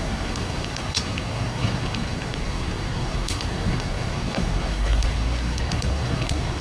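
Open wood fire crackling: scattered sharp pops and snaps, the loudest about a second in, over a low steady rumble.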